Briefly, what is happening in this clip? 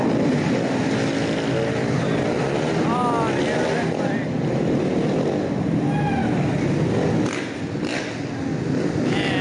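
A pack of flat-track racing motorcycles running hard on a tight indoor short track, engines revving up and down continuously, with individual bikes passing close in clear rising and falling sweeps in pitch.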